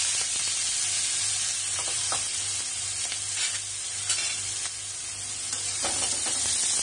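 Chopped onion and green chilli sizzling steadily in hot oil with cumin seeds in a kadhai, the onions frying as soon as they hit the oil. A few light scrapes of the spatula against the pan, the last near the end as it is stirred.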